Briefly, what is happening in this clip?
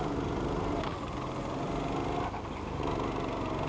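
Small go-kart engine running hard at close range, repeatedly climbing in pitch as the kart accelerates and dropping back as it slows for the corners.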